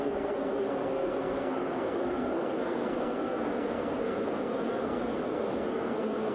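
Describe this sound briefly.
Moscow Metro 81-717/714 'numbered' train arriving at the platform.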